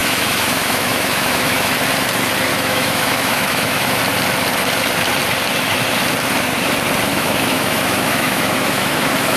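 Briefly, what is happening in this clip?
Ride-on miniature railway train running steadily along its track, a continuous even rumble of wheels on rails and running gear heard from a carriage.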